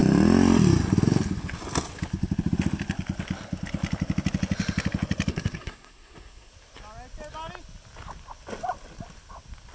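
A quad ATV engine revving up and down as the four-wheeler spins in loose dirt, then dropping to an idle of quick, even putts that cuts off suddenly about five and a half seconds in. Faint voices follow.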